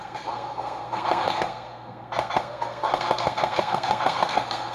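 Airsoft gunfire: sharp cracks fired in quick strings, with a short burst just over a second in and a longer run of about six or seven shots a second in the second half.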